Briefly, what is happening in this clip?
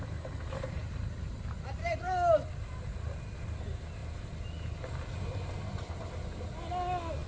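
Low, steady rumble of vehicle engines working on a rough dirt road.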